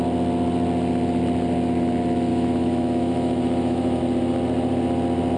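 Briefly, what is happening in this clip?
The engine and propeller of a two-seat paramotor trike running steadily at constant power in flight, loud and close. The pitch holds even throughout.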